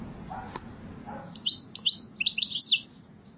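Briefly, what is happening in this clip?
European goldfinches calling.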